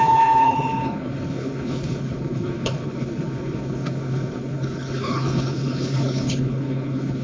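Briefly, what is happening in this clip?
ThyssenKrupp elevator.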